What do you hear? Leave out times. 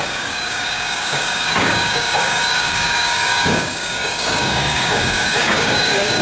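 Steady hiss of steam from 2-8-0 steam locomotive No. 630, heard from its cab.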